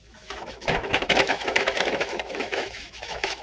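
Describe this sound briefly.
Large sheets of old blueprint paper being handled.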